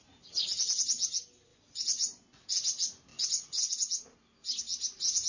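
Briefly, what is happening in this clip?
A flamboyan songbird singing very high, fast buzzy trills.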